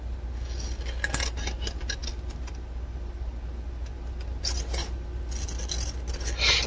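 Small scissors snipping through a book page, trimming out a printed image: a few faint snips in three short runs.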